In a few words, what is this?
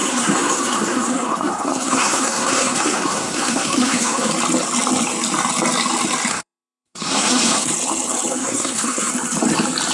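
bath water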